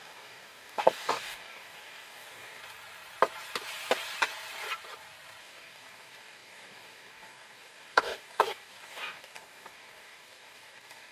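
A metal spoon knocking and scraping against a wok while fried minced fish is scooped out: two sharp clicks about half a second in, four more around three and a half seconds in, and two more about eight seconds in, over a faint steady hiss.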